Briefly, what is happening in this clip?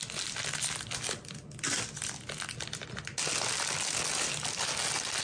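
Thin plastic bags crinkling and rustling as hands handle and unwrap small hoop parts from them.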